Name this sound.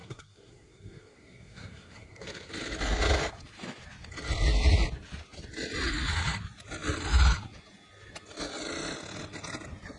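fabric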